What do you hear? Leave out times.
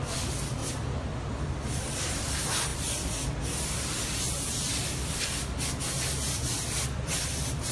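Paint spray gun hissing almost continuously, with a few brief breaks in the hiss, over a steady low hum.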